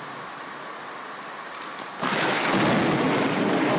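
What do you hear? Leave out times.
Thunder in a rainstorm over a steady hiss of rain.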